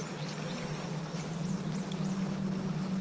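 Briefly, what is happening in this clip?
Bow-mounted Minn Kota Ultrex electric trolling motor humming steadily.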